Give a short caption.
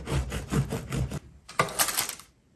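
Crusty baked raisin and walnut loaf being torn open by hand: the crust crackles in two spells.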